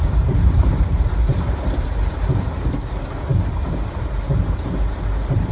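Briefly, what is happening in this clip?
Heavy thunderstorm rain beating on a vehicle while strong gusty wind buffets it, heard from inside the cabin.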